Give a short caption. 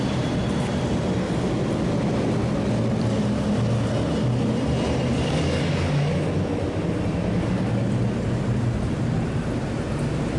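Turbofan engines of a British Airways Embraer regional jet at takeoff power during the takeoff roll and climb-out.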